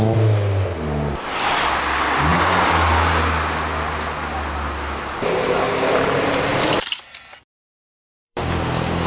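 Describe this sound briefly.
A car engine revving.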